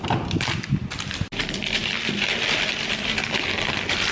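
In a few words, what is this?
paper bag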